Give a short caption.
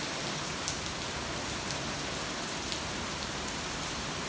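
Heavy monsoon rain falling steadily.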